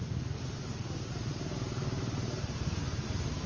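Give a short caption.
Steady outdoor background rumble, an even noise strongest in its low end, with no clear call from the monkey.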